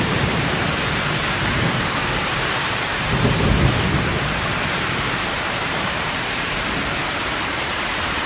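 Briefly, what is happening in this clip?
Thunderstorm with steady rain.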